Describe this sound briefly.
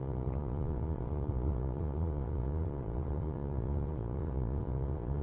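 An engine idling steadily: a low, even drone whose pitch does not change.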